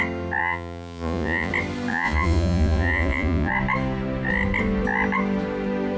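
Tree frog calling: short croaks given in pairs, a pair about every second and a half, over low sustained background tones.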